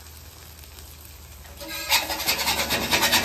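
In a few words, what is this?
spatula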